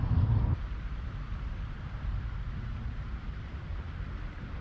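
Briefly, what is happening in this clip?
Outdoor city ambience: a steady rush of distant traffic.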